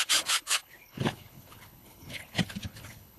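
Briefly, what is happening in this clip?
Cordless screwdriver driving screws into a plastic battery pack housing.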